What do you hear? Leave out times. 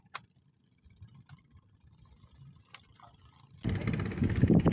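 A few faint clicks as fishing rods are handled.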